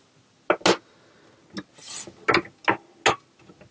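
Light plastic clicks and knocks from a hinged stamp positioning tool as its clear stamp door is closed down onto the card and the stamp pressed. The loudest knock comes about a second in, followed by a few softer taps.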